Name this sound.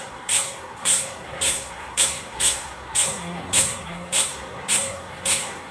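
spray bottle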